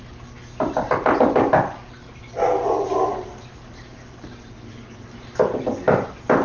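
Rapid knocking on a wooden door, a quick run of about eight knocks, then a short muffled sound, then a second run of about four louder knocks near the end.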